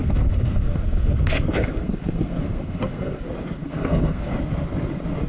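Wind buffeting the microphone, a heavy low rumble that eases off through the second half, with a few short crunching clicks about a second in.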